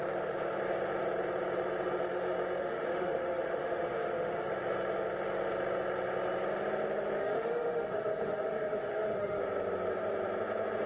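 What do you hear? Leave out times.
Drone's electric motors and propellers whirring with a steady high whine, picked up by the camera on board.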